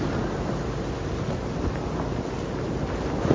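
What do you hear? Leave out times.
Strong storm wind blowing and buffeting the microphone in a steady rush.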